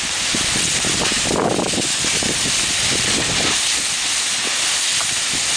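Fire hose spraying water onto smouldering embers, a steady hiss of spray and steam. The hiss drops away about five and a half seconds in, with scattered crackles underneath.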